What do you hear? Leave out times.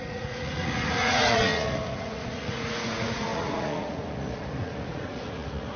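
Classic Austin Mini race cars running flat out in a pack.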